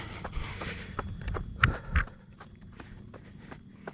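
A runner's footfalls on a gravelly dirt road, about three strides a second, growing fainter about two seconds in.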